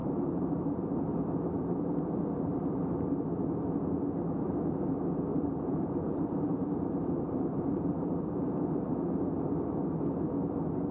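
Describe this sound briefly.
Steady in-flight cabin drone of an Airbus A320neo, heard from a window seat over the wing: its Pratt & Whitney PW1127G geared turbofans and the rushing airflow, a loud unbroken low roar with a steady hum in it.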